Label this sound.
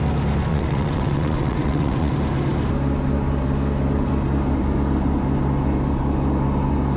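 car engine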